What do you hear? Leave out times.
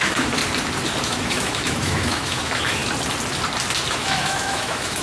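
Steady rain falling, an even hiss dotted with many separate drop hits.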